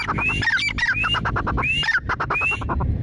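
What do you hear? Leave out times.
Grey francolin (teetar) calling.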